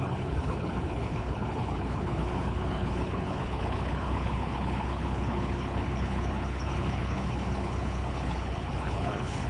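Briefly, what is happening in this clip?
Car on the move: a steady engine hum with road noise, unchanging throughout.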